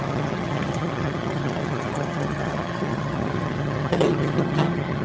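Steady hum of a running kitchen appliance with a faint steady tone, and two short knocks about four and four and a half seconds in.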